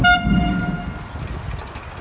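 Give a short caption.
Rumbling, knocking handling and wind noise on a phone microphone carried along a riverbank.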